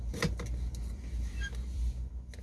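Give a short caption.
Handling noises from fitting a car net pocket handbag holder around the centre console.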